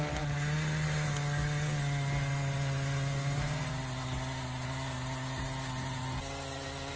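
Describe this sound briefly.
Large two-stroke chainsaw with a long bar, mounted in a chainsaw mill, running steadily under load as it rips a thin slab through a big tree stump. Its engine pitch sags and recovers a little as the cut loads it.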